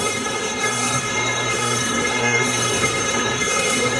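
Soft, steady breath blowing across a plastic sniping spoon of ground clay paydirt, winnowing off the lighter material, over a steady electrical hum with several thin, high, steady tones.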